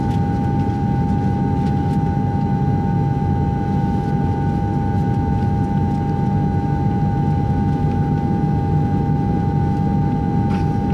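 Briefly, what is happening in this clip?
Airliner cabin noise heard from a window seat: a steady low rumble with a steady high hum from the engines.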